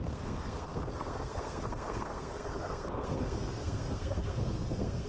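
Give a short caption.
Wind rushing over the microphone as a fat-tire mountain bike gathers speed on a downhill.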